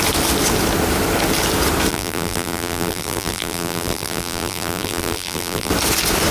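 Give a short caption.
Gloved hands pressing and shaping crumbly scone dough around a filling: irregular soft crackling and rustling from the disposable plastic gloves and the dough, over a faint steady hum.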